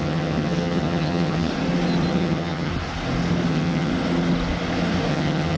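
Wheel loader's diesel engine running steadily under load while it plows snow with a plow blade: a constant low hum over a rough engine noise.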